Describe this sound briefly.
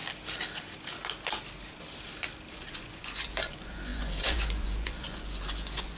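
Irregular small clicks, taps and scrapes as a pointed metal tool picks die-cut cardstock leaves free over plastic cutting plates.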